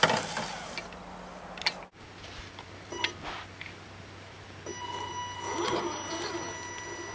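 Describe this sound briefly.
Electric motor and geared drivetrain of an Axial SCX10 Deadbolt radio-controlled crawler whining as it crawls over rocks. There are louder crunches and rustles from the tyres on dry leaves and stone, and a few sharp clicks.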